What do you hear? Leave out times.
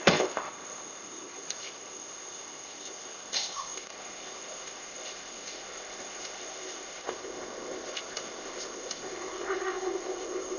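Steady high-pitched insect drone.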